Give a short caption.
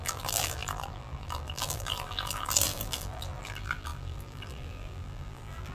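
Condensed milk and canned sweet corn poured from opened tin cans into coconut milk in a saucepan: a scattered run of small drips, splashes and light clinks, over a low steady hum.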